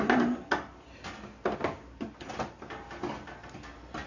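Blue plastic filler cap being twisted on a diesel heater's plastic fuel tank: a series of short clicks and scrapes of plastic on plastic. The cap is not catching the thread and does not lock.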